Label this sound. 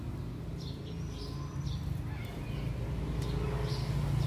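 honeybees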